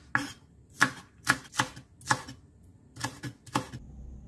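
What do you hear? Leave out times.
Kitchen knife chopping on a cutting board. A few strikes lead into a quick run of about six.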